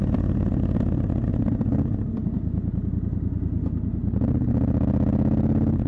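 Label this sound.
motorcycle engine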